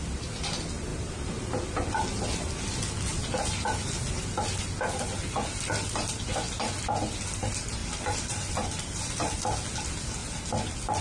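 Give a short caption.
Onions, curry leaves and dried red chillies frying in oil in a kadai, with a faint steady sizzle.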